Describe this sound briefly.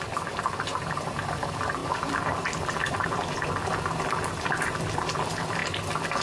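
Sambar boiling in a steel pot.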